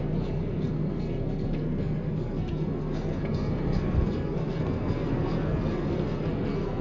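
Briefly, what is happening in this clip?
The engines of a 1999 Carver 504 motor yacht running under way, a steady low drone heard from inside the cabin.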